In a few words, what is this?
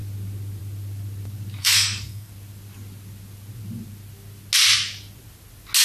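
cracks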